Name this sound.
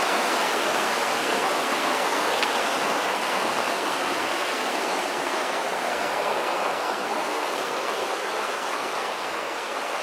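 flowing water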